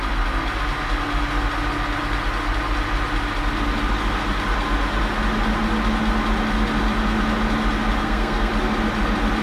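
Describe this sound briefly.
Metal lathe running steadily, with a low motor hum and a few steady gear tones that shift now and then.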